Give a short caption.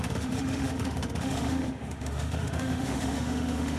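1955 Chevy two-door post drag car's engine running at low speed and being blipped, its pitch rising and falling, as the car is driven up a ramp onto a trailer. The sound drops away briefly a few times.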